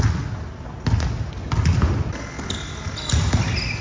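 Basketballs bouncing on a hardwood court as players dribble, a series of irregular thumps.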